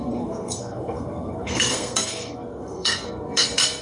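Metal spoon and fork clinking and scraping against a glass plate: a cluster of clinks about two seconds in, then three sharp clinks near the end.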